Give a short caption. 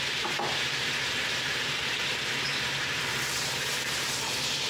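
Dry spaghetti frying in melted butter in a skillet, a steady sizzle as the pasta is stirred to brown. A few sharp clicks break through.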